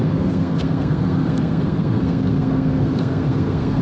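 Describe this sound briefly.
A motor running steadily at a constant low pitch, with a few faint clicks scattered through.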